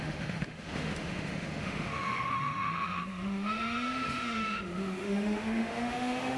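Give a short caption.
Car engine accelerating hard down a drag strip.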